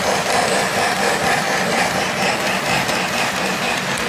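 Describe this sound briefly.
Two O-gauge model trains running at the same time, a steady rolling clatter of wheels on three-rail track with the hum of the engines.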